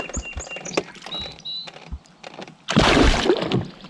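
Water splashing for about half a second, three seconds in, as a released smallmouth bass kicks free of a hand at the surface. Birds chirp faintly in the background before it, and a short knock follows near the end.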